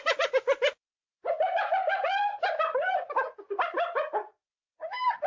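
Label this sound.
hyena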